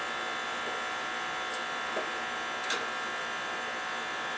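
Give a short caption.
A steady machine whine made of many fixed tones, like a small electric motor running, with about a dozen short clicks and knocks scattered through it.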